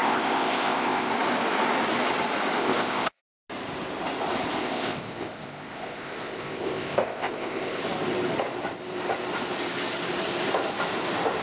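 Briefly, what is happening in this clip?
Keihan 9000 series electric train running past, wheels clattering over the rails. In the later part, the whine of its VVVF inverter-driven motors comes through as several tones sliding slowly in pitch.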